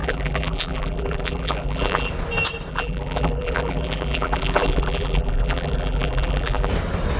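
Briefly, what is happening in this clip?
Close-up eating sounds from food eaten by hand: chewing and mouth smacks heard as a scattering of sharp clicks over a steady low hum.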